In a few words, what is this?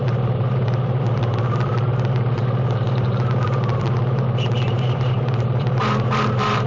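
fire engine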